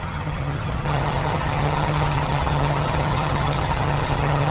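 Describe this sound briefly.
Fire engine idling steadily close by, a constant low engine hum with a rushing haze above it.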